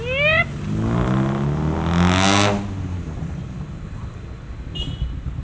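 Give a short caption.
A motor vehicle's engine passing close.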